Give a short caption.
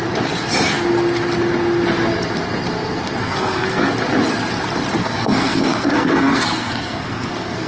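Water splashing and sloshing around a surfski as it is tipped over and a person slides out into shallow water. There are several splashes.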